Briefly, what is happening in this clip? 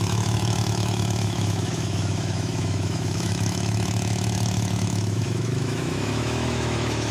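Small ATV engine running steadily under way on a dirt trail, heard close up from the rider's seat.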